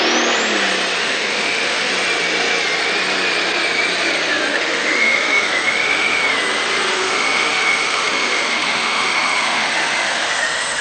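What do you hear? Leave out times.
John Deere super stock pulling tractor's turbocharged diesel engine at full throttle, dragging the weight-transfer sled down the track.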